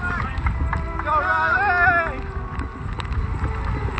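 Wind buffeting the microphone as a steady low rumble, with a voice calling out briefly about a second in.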